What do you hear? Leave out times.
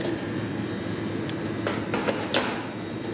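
Irregular metallic clicks and clanks of a wrench and hands on an air-conditioner condenser's sheet-metal fan guard and fan motor bracket, over a steady mechanical hum.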